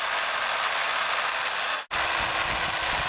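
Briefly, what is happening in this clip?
Electric drill motor spinning a wooden workpiece on a homemade mini wood lathe, a steady whine over the hiss of a hand tool cutting the turning wood.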